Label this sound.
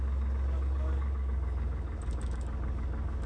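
tractor engine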